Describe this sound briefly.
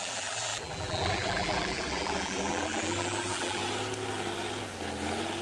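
Diesel engine of an off-road trial truck working hard under load, revving up and down as it climbs rough ground.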